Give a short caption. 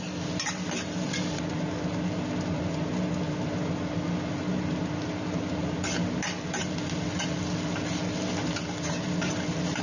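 Sliced onions, garlic and curry leaves frying in oil in a stainless steel kadai, a spatula clicking and scraping against the pan as they are stirred.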